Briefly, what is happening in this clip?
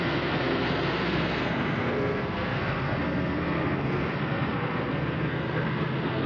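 A field of IMCA Sport Modified race cars, their V8 engines running at part throttle as the cars circle a dirt oval under caution, making a steady blend of exhaust notes.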